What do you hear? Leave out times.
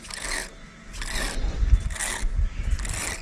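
Baitcasting reel being cranked in a slow, steady retrieve.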